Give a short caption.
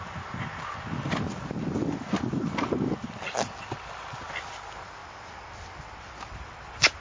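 Horse cantering on grass.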